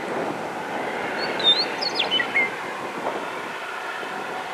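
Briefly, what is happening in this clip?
Diesel locomotives of an approaching Union Pacific freight train running, a steady drone.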